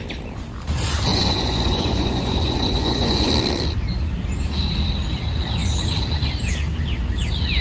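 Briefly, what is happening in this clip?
Opossum hissing in a defensive open-mouthed gape.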